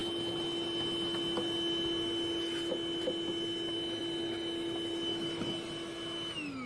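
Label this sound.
vacuum cleaner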